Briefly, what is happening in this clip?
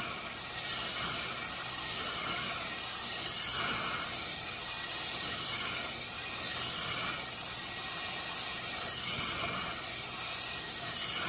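Oxy-propane torch flame hissing steadily as it heats a steel box section, bringing it hot enough to bend.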